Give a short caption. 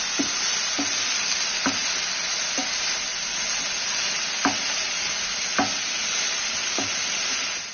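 Snake gourd, dried shrimp and coconut stir-fry sizzling steadily in a non-stick frying pan while a wooden spatula stirs and turns it, with scattered light knocks of the spatula against the pan.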